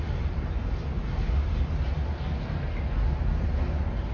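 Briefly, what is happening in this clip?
Ocean Express funicular train running downhill through its tunnel, heard from inside the carriage as a loud, steady low rumble.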